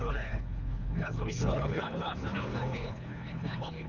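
Car engine and road noise heard from inside the cabin, the engine's pitch rising between about one and three seconds in as the car speeds up, under loud talking.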